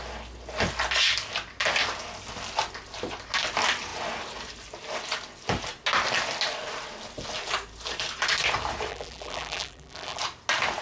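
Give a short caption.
Bare hands kneading and squishing raw ground beef meatloaf mixture in a plastic bowl: irregular squelching strokes.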